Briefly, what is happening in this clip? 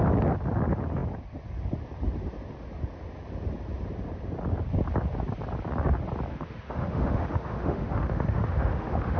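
Wind buffeting the microphone over the rush of rough Baltic Sea surf breaking on the shore. The gusts are strongest in the first two-thirds and ease off later, when a few brief knocks are heard.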